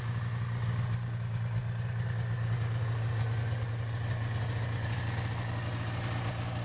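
Rebuilt 1987 Yamaha SRV 540 snowmobile's two-stroke twin engine idling at a steady speed.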